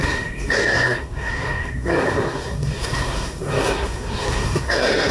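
A person breathing heavily close to the microphone, a soft breath every second or so.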